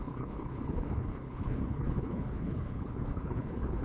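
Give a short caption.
Husaberg FE 570 single-cylinder four-stroke dirt bike engine running at low, steady revs, heard through a helmet-mounted camera.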